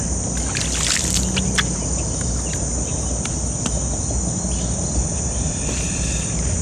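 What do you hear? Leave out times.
Steady high-pitched chorus of insects.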